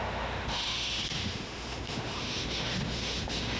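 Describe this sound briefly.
Hands rubbing and pressing a sheet of paper laid over paint to take a print.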